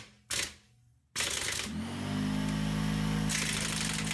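Pneumatic impact wrench on a locking lug nut: two short blips of the trigger, then about one and a half seconds in it starts hammering steadily, harder near the end. Beneath it, from about two seconds in, the Kobalt 3-gallon pancake air compressor's motor runs with a steady low hum.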